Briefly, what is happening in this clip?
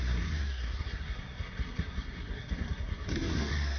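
Bajaj Pulsar 150's air-cooled single-cylinder engine running at idle.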